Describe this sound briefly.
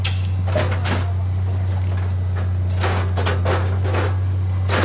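A track-laying machine runs with a steady low hum, and its metal parts against the rail give short clanks and rattles.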